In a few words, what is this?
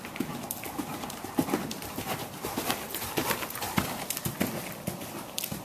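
horse hooves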